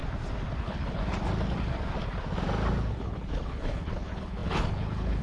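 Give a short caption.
Wind buffeting the microphone on a moving scooter, over a steady low rumble from the scooter's engine and the road, with a few short knocks.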